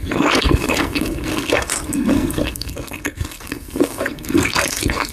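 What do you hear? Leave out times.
Close-miked eating sounds from kimchi stew with pork, tofu and ramen noodles: wet chewing and small clicks.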